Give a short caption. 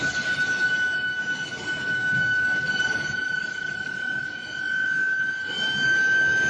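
Medium-frequency induction billet heater giving a steady high-pitched electrical whine that creeps slightly up in pitch, over the running noise of the heating line's roller drives.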